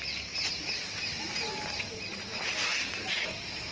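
Small birds chirping outdoors, a quick run of short falling chirps that fades out about one and a half seconds in. Near the end come two short rustling noises.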